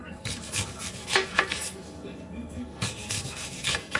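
Knife chopping food on a cutting board, in three short runs of quick strokes.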